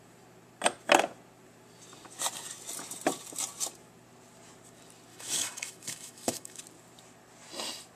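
Kitchen knife cutting through an onion and knocking on a cutting board, in irregular bursts of taps and clatter. The two loudest knocks come just under a second in.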